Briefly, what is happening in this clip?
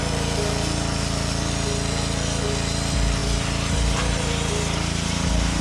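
A gas-engine pressure washer runs steadily, with the hiss of its wet sandblasting spray of water and sand blasting grime off a Toyota manual transmission case.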